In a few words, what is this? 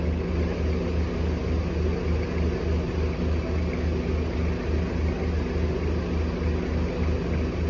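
van engine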